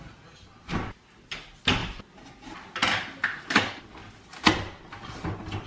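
Kitchen handling noise: a string of short clunks and knocks as a metal baking sheet of cookies is set on the stovetop, then rustling and clatter as a cardboard case of bottled water is opened and a plastic bottle pulled out. The sharpest knock comes about four and a half seconds in.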